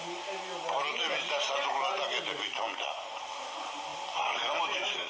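Speech: a voice talking in two stretches with a quieter pause between them, sounding somewhat like a radio.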